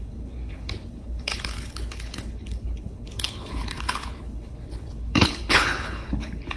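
A cat crunching dry kibble from a bowl: irregular crisp crunches, with a louder cluster about five seconds in.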